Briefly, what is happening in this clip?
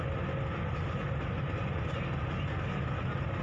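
A ferry's engine running steadily: a loud, constant low drone with a steady hum over it.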